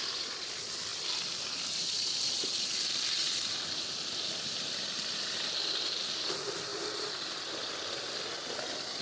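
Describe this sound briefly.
Water spraying from a garden hose nozzle onto dry grain feed in a plastic stock tank, wetting it down to ferment: a steady hiss that swells briefly a few times.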